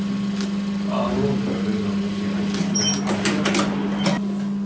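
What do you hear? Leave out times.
Industrial lockstitch sewing machine stitching a fabric face mask, over a steady hum.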